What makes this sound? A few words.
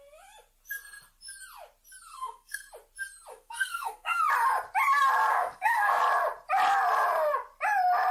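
dog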